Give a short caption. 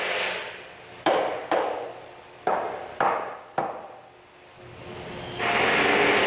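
Hammer blows on a wooden staircase being assembled: about nine sharp strikes in irregular groups, each ringing briefly.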